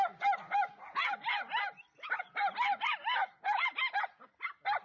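Small dog yelping rapidly, about four high yelps a second in quick runs with short breaks: the dog is conscious again after CPR.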